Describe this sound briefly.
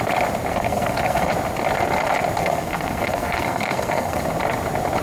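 Wood campfire crackling, with irregular sharp pops and snaps over a steady hiss.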